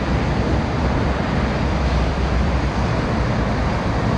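Rough, storm-churned sea with waves breaking on the beach: a steady rushing noise with a low rumble underneath.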